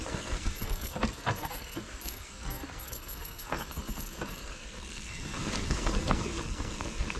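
Mountain bike rolling over a rough trail: tyres rumbling, with frequent clicks and rattles from the bike and wind on the microphone.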